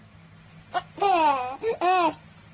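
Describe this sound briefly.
A baby laughing in a string of high-pitched bursts and squeals, coming in bouts with short pauses between them.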